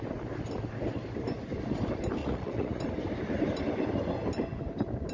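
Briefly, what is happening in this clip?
Diesel-locomotive-hauled Mugunghwa passenger train passing over a level crossing.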